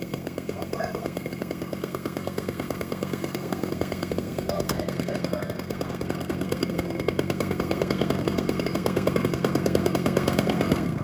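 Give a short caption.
Stihl 011 AV two-stroke chainsaw on a test run.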